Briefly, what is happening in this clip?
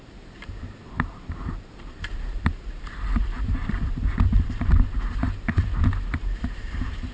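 Skis sliding over tracked, crusty snow, heard close up on a camera worn by the skier.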